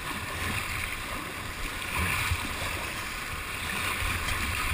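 Shallow river water rushing and splashing around a kayak's hull as it is paddled through a riffle.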